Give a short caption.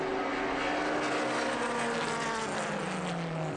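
Time-attack race car engines running on the circuit. Their pitch climbs and falls again and again as the cars accelerate, shift gears and pass, with more than one car heard at once.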